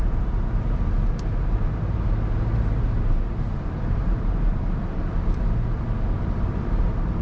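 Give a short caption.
2024 VW T-Roc with its 1.5 TSI four-cylinder turbo petrol engine driving at a steady speed: a constant low drone of road, tyre and engine noise.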